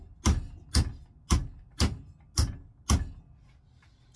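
Lump hammer striking a grey polypropylene catapult fork held in a vise: seven sharp blows at about two a second, stopping about three seconds in, with the fork not breaking. A couple of light clicks follow near the end.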